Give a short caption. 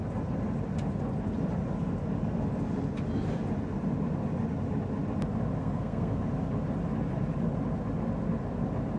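Small 'Kaluga' diesel shunting locomotive running, heard from inside its cab as a steady low engine rumble.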